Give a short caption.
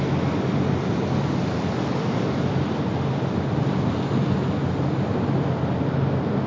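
Steady outdoor wind and water noise with a low droning hum underneath, unchanging throughout.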